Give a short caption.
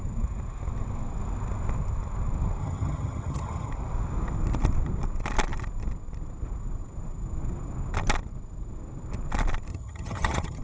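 Wind and rolling noise on a bicycle-mounted or hand-held camera riding along a city street with traffic.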